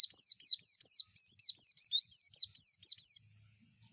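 White-eye (pleci) singing a fast, loud run of high chirps, each note sliding downward, about six a second, breaking off about three and a half seconds in.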